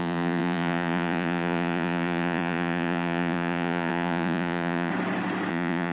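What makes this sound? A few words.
tractor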